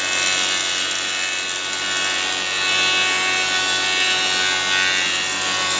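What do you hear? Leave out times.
Stationary thickness planer, modified for a slower feed, running steadily.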